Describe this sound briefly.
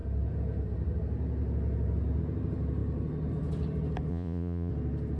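City bus engine heard from inside the cabin, running with a steady low hum.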